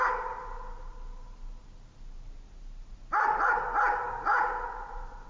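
A dog barking in the distance: one bark, then a quick run of four barks about three seconds in. Each bark trails off in a long echo.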